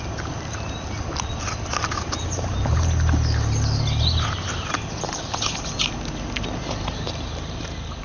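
A beagle mix crunching and chewing an apple, with sharp crunches scattered irregularly throughout. A low rumble swells about two and a half seconds in and fades a second and a half later.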